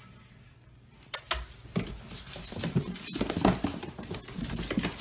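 A litter of young puppies squeaking and whimpering as they wake, with small paws scrabbling on a plastic bin. It starts about a second in and soon turns into a busy chorus of short squeaks.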